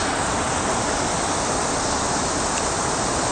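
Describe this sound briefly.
Revson Fountain's rows of water jets splashing into the fountain pool: a steady rush of falling water.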